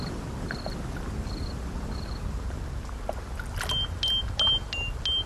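Steady rain with a cricket chirping, short high chirps about every 0.7 s that stop about two and a half seconds in. From about four seconds a run of high plinking notes at changing pitches, about two a second, sounds over the rain.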